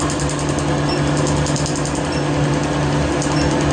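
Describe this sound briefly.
Q-switched tattoo-removal laser firing rapid pulses on the skin: a fast, steady run of snapping clicks over the steady hum of the laser unit.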